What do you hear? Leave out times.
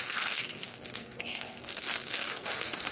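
Clear plastic polybag of building bricks being torn open and handled, crinkling and crackling in two long stretches.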